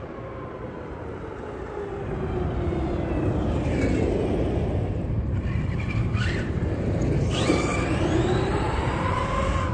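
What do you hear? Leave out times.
Losi LST XXL-2 RC monster truck driving along the road, its motor revving so the pitch rises and falls as it comes close and runs off again.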